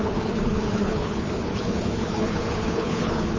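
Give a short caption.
Honeybees buzzing at a hive entrance: a steady drone of many wings as bees fly in and out, with no breaks.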